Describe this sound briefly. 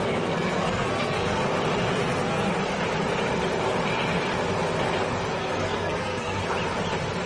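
Taiwan Railways TEMU1000 Taroko Express tilting electric multiple unit rolling away over the station's points.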